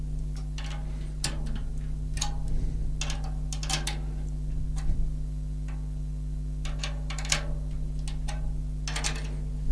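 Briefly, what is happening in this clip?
A drum key turning the tension rods on a snare drum's batter head, giving small irregular clicks and ticks over a low steady hum. The head is being tightened a little at a time to raise its pitch.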